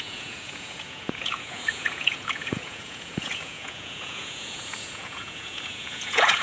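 Hands turning over stones in a shallow, muddy stream while hunting crabs: scattered light knocks of stone on stone and small water sounds, with a louder slosh of water about six and a half seconds in. A high hiss swells and fades every second or two behind it.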